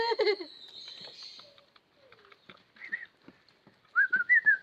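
Presa Canario puppies whining and squeaking: a short wavering cry at the start, then a brief high squeak about three seconds in and a quick run of high-pitched squeaks near the end.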